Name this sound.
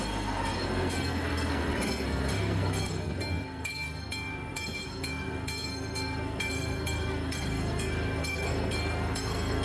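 crossing bell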